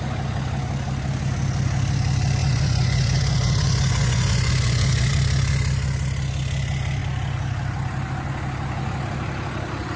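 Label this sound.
diesel engine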